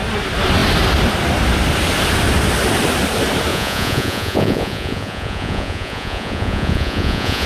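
Storm waves crashing against the seawall and throwing spray over the promenade, with wind buffeting the microphone. A heavy low thump comes just as it begins, and the surf swells again about half a second in and near the middle.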